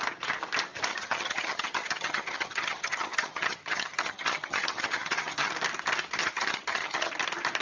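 A roomful of people applauding, steady and loud throughout.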